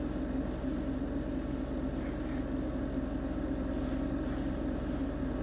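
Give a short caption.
Steady hum of a spray booth extractor fan and airbrush compressor running, with the hiss of an airbrush spraying paint.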